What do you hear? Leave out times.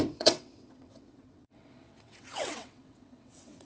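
Hands-on work on a soft-top's metal rail and fabric: irregular knocks, scrapes and rubbing, and the rip of painter's tape being peeled off and torn, over a steady low hum.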